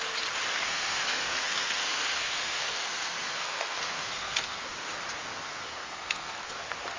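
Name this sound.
waterfall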